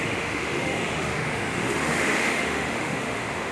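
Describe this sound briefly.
Steady street noise of passing traffic, with wind on the microphone.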